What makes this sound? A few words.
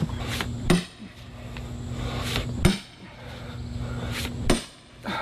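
splitting wedge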